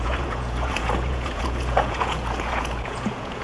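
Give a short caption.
Shallow creek water running over rocks, with scattered clicks and knocks of footsteps and handling on the stones.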